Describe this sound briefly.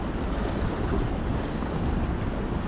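Steady wind noise on the microphone over the wash of choppy sea against harbour rocks.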